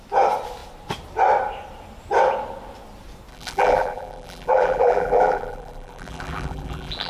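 A dog barking in short, sharp barks, about one a second at first, then a quick run of three barks near the middle, after which it stops.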